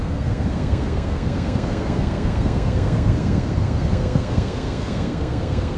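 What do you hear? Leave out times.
Ocean surf breaking and washing over sandstone rocks, a steady rushing noise, with wind blowing on the microphone.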